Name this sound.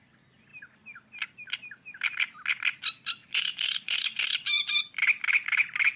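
songbird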